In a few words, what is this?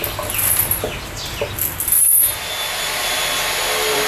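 welding torch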